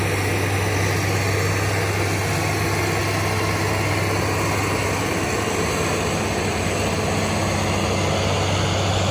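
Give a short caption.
Shantui crawler bulldozer's diesel engine running steadily, with a reversing alarm beeping at an even pace through the first part.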